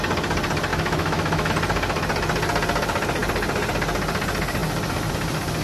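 Gill Preet combine harvester running steadily while it unloads mustard seed into a trailer: a constant engine drone with the rushing hiss of seed pouring onto the heap.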